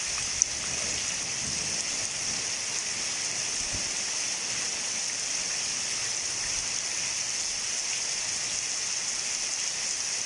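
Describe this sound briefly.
Heavy thunderstorm rain falling as a steady hiss.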